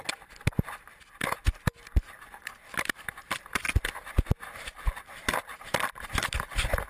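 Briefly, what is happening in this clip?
Camera strapped to a moving dog knocking and rattling in its mount. Irregular clicks and thumps come with the crunch of paws on snow and dry leaves.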